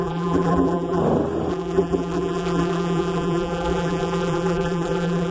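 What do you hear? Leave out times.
Small boat's motor running steadily while underway, with a steady hum over a rush of wind and water.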